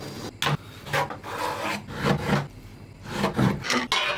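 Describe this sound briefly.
Kitchen cooking sounds: utensils and dishes clinking and knocking on plates and a metal tray.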